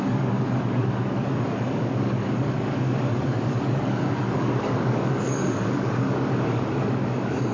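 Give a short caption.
New York City subway 4 train at a station platform: steady loud rumble and hum of the stainless-steel cars.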